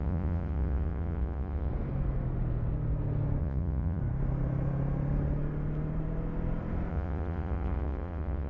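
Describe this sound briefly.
Yamaha MT-25's 250 cc parallel-twin engine running while the bike is ridden, its note rising and falling several times with throttle and gear changes, over a steady rushing noise.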